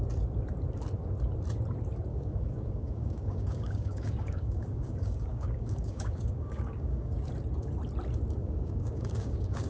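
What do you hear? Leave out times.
Wind buffeting the microphone in a steady low rumble, with small waves lapping at the lake's edge and scattered light clicks and taps.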